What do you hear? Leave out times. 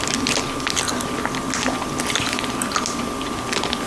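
A person chewing and crunching mouthfuls of animal style fries topped with crushed Xtra Hot Cheetos, close to the microphone, with many irregular sharp crunches. A faint steady whine runs underneath.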